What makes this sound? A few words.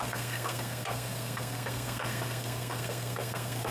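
clicks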